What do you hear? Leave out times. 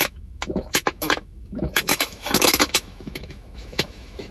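Thin plastic water bottle crinkling and crackling in irregular sharp clicks as it is tipped up and drunk from.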